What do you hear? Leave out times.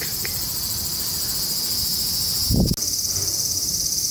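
Steady, high-pitched chorus of insects with a pulsing texture.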